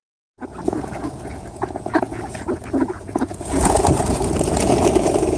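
Ducks and pigeons pecking and calling close by, then a little before four seconds in the flock takes off at once in a loud rush of flapping wings, scared off by a passing heron.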